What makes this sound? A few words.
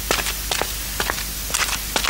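footsteps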